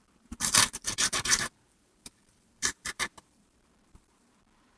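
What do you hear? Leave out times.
Kitchen knife dicing green bell pepper on a plastic cutting board.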